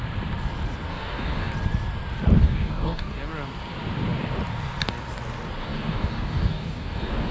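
Wind buffeting an action camera's microphone in flight under a tandem paraglider, with a louder gust about two and a half seconds in.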